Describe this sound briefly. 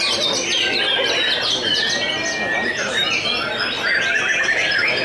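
Several caged white-rumped shamas (murai batu) singing at once: a dense, continuous mix of loud overlapping whistles, trills and quick rising and falling glides.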